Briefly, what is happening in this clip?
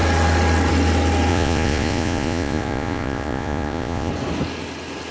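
An Amphicar's rear-mounted Triumph four-cylinder engine running steadily as it drives across the lake, with water rushing along the hull.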